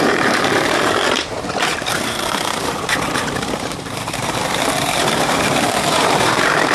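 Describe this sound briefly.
Skateboard wheels rolling over brick pavers with a rough, steady rattle.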